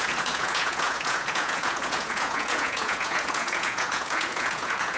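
Audience applauding: many hands clapping steadily and densely.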